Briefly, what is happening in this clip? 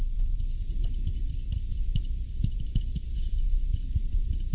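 Wooden taiko drumsticks (bachi) rubbed and rolled against a plush toy's fur, giving soft, irregular low scuffing and muffled knocks.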